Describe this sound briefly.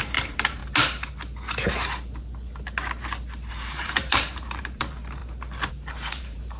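Plastic clicks and snaps from the back cover of a Lennox 10F81 thermostat being pried off its brittle snap tabs. The clicks are scattered and irregular.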